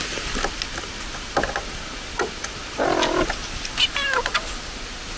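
A cat meowing faintly: a short sound about three seconds in, then a meow that falls in pitch. A couple of faint clicks come before it.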